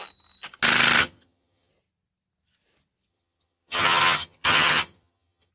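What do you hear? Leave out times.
A cordless impact gun running fittings bolts on the truck's wheel in short bursts.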